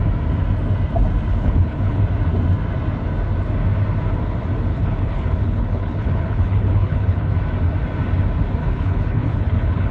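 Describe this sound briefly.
Steady low rumble of car engine and road noise heard from inside the cabin of a car cruising at highway speed.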